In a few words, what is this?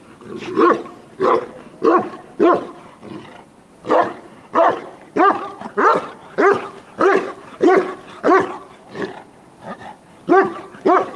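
dog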